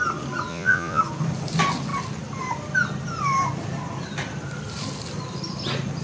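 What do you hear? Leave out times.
Puppies whimpering and yipping as they tussle: many short, high squeaks and little rising and falling whines, coming in quick runs at times, over a steady low hum.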